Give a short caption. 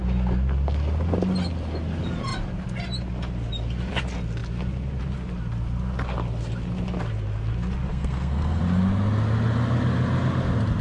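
A 2005 Jeep Wrangler Unlimited's 4.0-litre straight-six engine running under load while rock-crawling over large boulders.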